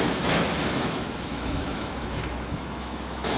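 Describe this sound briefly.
Hand socket wrench working lug nuts loose on a Ford F-350 wheel.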